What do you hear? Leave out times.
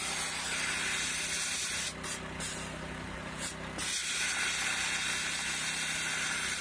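Dry ice blaster nozzle blasting a spoked wire wheel.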